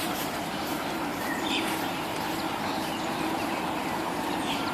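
Steady outdoor background noise with a low hum and a few faint, brief bird chirps.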